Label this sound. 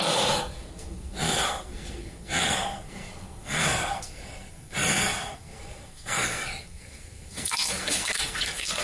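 tap water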